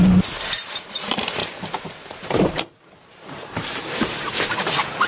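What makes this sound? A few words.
car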